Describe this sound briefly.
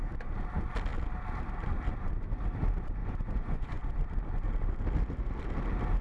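Steady rush of wind buffeting the microphone of a camera on a road bicycle riding at speed, with tyre and road noise under it.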